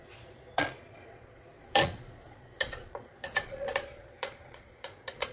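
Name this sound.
spoon and glass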